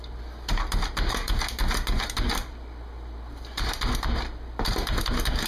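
Hand-pumped plunger food chopper clacking as its spring-loaded blades are pressed down again and again through diced onion. The clicks come in three runs of several a second, with a pause of about a second after the first run.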